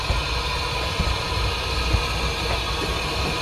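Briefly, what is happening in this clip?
Manning Wardle saddle-tank steam locomotive running slowly along the line: a steady low rumble and hiss with a few light clicks.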